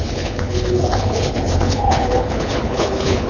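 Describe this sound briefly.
A paper tissue crinkling and rustling in the hands as it is wrapped around a piece of fried stuffed tofu, in many small sharp crackles.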